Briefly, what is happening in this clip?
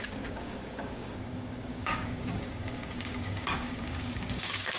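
Kitchen cooking sounds: scattered clinks and knocks of utensils against cookware.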